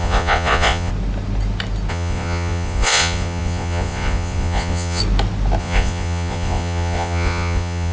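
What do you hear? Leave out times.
Plastic clicks and taps as AA batteries are fitted into the battery compartment of an IKEA Dekad alarm clock and the clock is handled.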